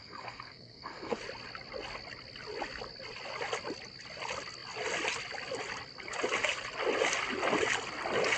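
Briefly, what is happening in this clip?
Water splashing as a common carp thrashes and is handled in shallow water: repeated splashes that grow louder.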